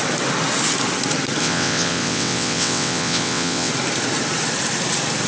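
Steady outdoor background rumble, with a few light clicks and crackles of dry leaves as monkeys shift and groom on the leaf litter.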